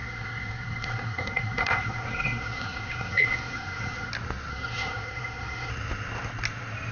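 Loading mechanism of a National NV-J1 VHS video recorder running: a faint steady whir from its small motor and gear train, with a few sharp clicks, one just under one and a half seconds in. A short high beep sounds about three seconds in.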